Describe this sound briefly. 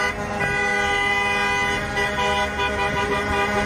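Many truck air horns and car horns honking at once in long, overlapping blasts.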